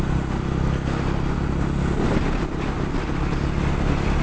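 TVS Ronin's 225 cc single-cylinder engine running steadily at highway cruising speed, with wind rushing over the microphone.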